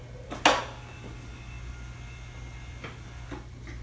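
Voice-controlled hospital bed lowering its back section, with a low steady motor hum. A single sharp click comes about half a second in, then a couple of faint ticks near the end.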